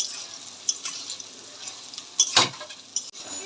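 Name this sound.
frying onions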